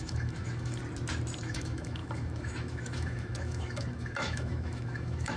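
A spatula spreading a wet chili-meat mixture in a glass baking dish: soft squelching and small clicks, with one sharp knock against the dish about four seconds in, over a low steady hum.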